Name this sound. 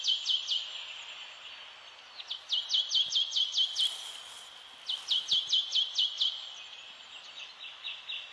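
animal call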